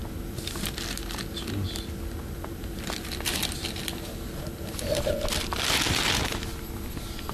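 Rabbit nibbling loose budgie seeds off a carpet, small scattered crunches and clicks, with a louder burst of clear plastic bag crinkling about five and a half seconds in.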